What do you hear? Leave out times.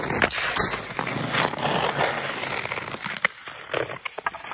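Ice skate blades scraping and carving on rough outdoor ice while a skater stickhandles a puck.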